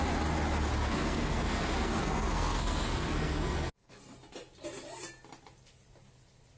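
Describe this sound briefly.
City traffic on a wet street: cars passing in a steady roar.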